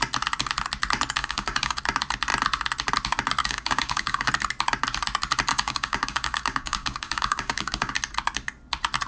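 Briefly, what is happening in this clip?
Fast typing on a mechanical keyboard with unlubed Akko CS Ocean Blue tactile switches and Tai-Hao keycaps.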